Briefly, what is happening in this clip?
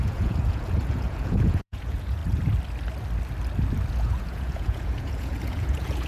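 Running water of a shallow stream trickling and gurgling, with a low rumble underneath.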